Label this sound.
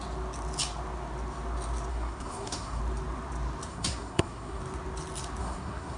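paper tearing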